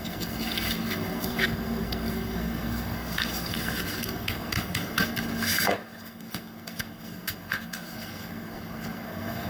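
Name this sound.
plastic toy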